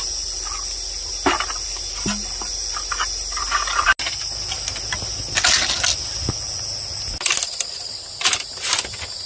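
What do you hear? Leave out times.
Sharp knocks of bamboo being worked by hand.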